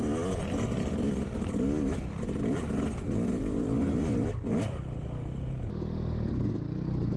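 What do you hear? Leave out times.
Dirt bike engine being ridden along a trail.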